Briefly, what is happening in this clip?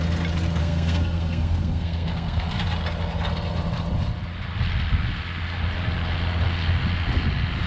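Challenger MT635B tractor's Sisu 7.4-litre six-cylinder diesel running steadily under load while it pulls a nitrogen side-dress applicator through a field.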